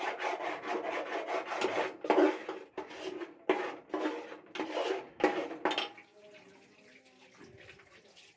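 A metal ladle scraping and stirring thick tomato masala paste around a metal pot in quick repeated strokes, which stop about six seconds in.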